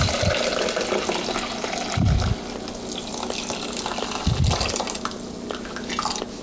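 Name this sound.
pouring liquid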